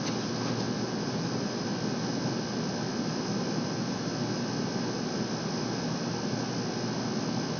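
Steady background hiss, even throughout, with no distinct events.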